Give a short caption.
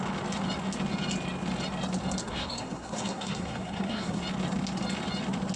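House sparrows chirping, many short, sharp chirps repeated irregularly, over a steady low hum.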